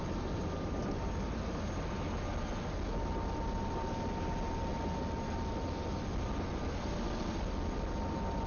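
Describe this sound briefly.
Helicopter running steadily on the ground: a loud low rumble with a steady high whine over it, heard inside the cabin with the door open.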